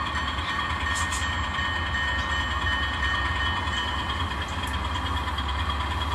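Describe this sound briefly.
N scale model diesel switcher locomotive running slowly along the track.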